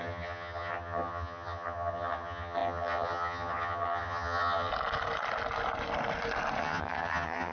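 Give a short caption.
BAIC EU5 R500 electric car rolling slowly over gravel and grass with no engine note, its tyres crunching and popping small stones.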